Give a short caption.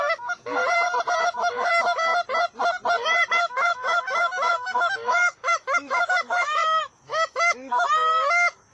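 Goose honking.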